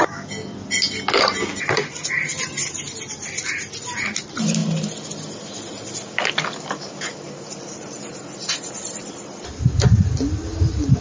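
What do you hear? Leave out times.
Scattered handling clicks and taps.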